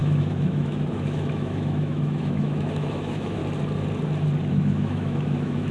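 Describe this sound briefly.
Motorboat engine running steadily as the boat cruises, with a constant rush of wind and water over it.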